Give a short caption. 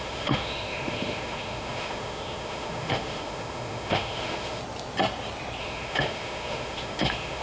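Pick mattock striking into the ground.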